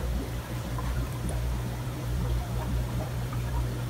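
Steady low hum of aquarium equipment, with faint water noise from the tanks' filtration.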